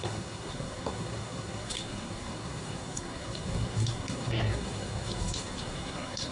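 Small wet clicks and smacks of cats' mouths, a mother cat and her kittens licking and suckling, with one louder smack about four and a half seconds in, over a steady low room hum.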